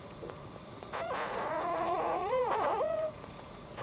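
Newborn dachshund puppies squealing and whimpering. A long wavering cry comes in the middle, then two or three short squeaks near the end.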